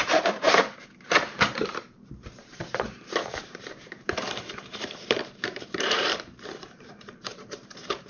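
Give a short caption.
Thin cardboard packaging being handled: irregular rustling, scraping and small clicks as a small retail box is turned over and its flaps are folded.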